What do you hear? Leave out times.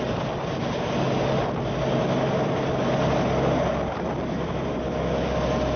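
Motorboat engine running steadily at speed, heard from aboard, with wind on the microphone. The engine's pitch shifts a few times.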